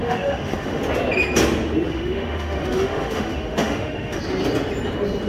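Busy London Underground ticket hall: a murmur of voices and footsteps over a steady low hum, with a few sharp clacks of the ticket barrier gates, one about one and a half seconds in and another about three and a half seconds in.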